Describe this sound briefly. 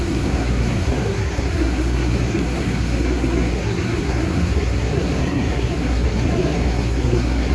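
Loram rail grinding train running on the track.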